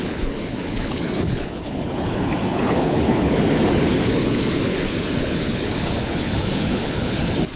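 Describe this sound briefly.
Ocean surf washing up the beach and swirling around the legs, with wind buffeting the microphone.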